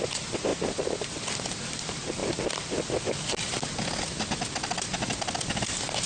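Black drawing pen scratching on paper in quick, short strokes, with small sharp ticks as the tip touches down; the sound cuts off suddenly near the end.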